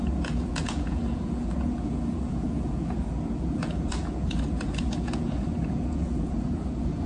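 Light clicks of a thin clear plastic clamshell container being handled: a few near the start, a quick cluster around the middle and a couple near the end, over a steady low hum.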